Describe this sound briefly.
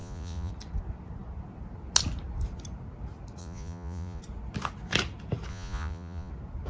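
Plastic handling sounds as a clear phone case and a round phone grip are unpacked and fitted: scattered crisp clicks and crinkles of packaging and plastic.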